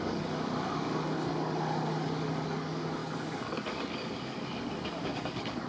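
Steady background hum of a running motor-vehicle engine, with a low drone that holds for a few seconds, and a few faint clicks later on.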